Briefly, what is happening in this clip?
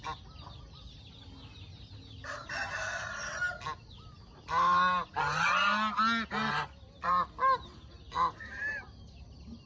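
Domestic geese honking.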